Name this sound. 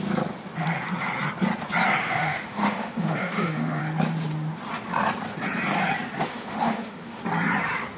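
dog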